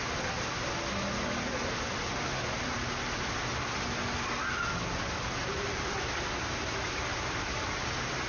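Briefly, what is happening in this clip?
Small artificial rock waterfall splashing steadily into a koi pond: a continuous even rush of falling water.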